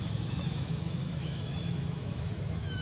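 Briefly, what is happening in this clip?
Birds calling.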